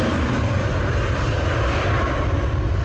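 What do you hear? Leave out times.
Jet airliner engines passing close: a loud rush with a whine of steady tones that sink slightly in pitch.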